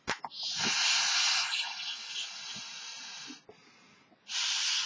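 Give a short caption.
A person blowing breaths into a large balloon: three hissing rushes of air.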